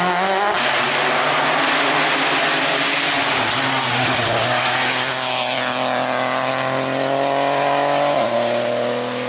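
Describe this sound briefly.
Rally cars at full throttle: a Citroën C3 rally car and a Peugeot 208 Rally4, each engine rising in pitch as it revs and dropping at gear changes as it passes. The sound cuts abruptly from one car to the next a few times.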